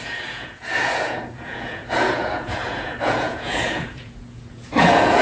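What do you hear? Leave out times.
A woman breathing hard from exertion.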